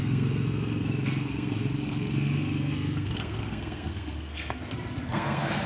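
A small engine running steadily with a low, pulsing hum that fades out a little under three and a half seconds in. Near the end, rustling and scraping as an insulated pipe bundle is pushed through a hole in a concrete wall.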